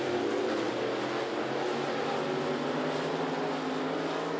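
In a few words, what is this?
race car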